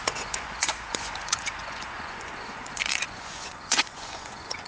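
A few sharp cracks and snaps over a faint steady background, the loudest about a second in and again near four seconds in, with a quick cluster just before the second and lighter ticks between.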